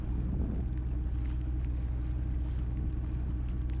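Bavaria 40 sailing yacht's inboard diesel engine running steadily under way, a low even drone, with wind rushing over the microphone.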